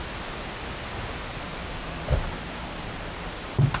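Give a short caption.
Steady rushing hiss of creek water, echoing. A few short knocks and scuffs come through it.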